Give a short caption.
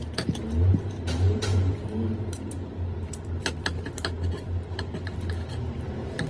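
Knife and fork scraping and clicking against a plate while cutting through grilled pork belly.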